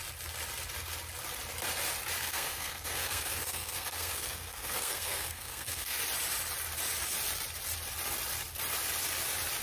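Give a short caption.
Plastic mailer bag and clear poly bag crinkling and rustling continuously as a jersey is unwrapped and pulled out, full of small crackles.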